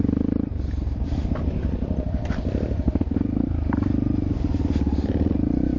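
Off-road motorcycle engine running under load on a slippery trail, its note turning rough and uneven about a second in, with rattling, then steadier again after the middle.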